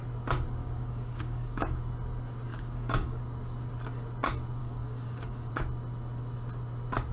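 Gloved hands flipping Upper Deck MVP hockey cards one by one off a stack: a faint, sharp card snap about every 1.3 seconds, six in all, over a steady low hum.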